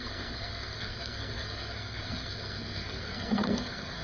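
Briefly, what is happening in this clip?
Hard plastic parts of a children's playset, a toy telescope and a ship's steering wheel, knocking and clattering as a child handles and turns them.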